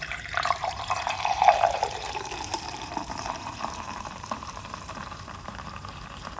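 Beer poured from a bottle into a dimpled glass beer mug: a splashing stream as the mug fills and the head foams up. It starts suddenly, is loudest about one and a half seconds in, and stops just before the end.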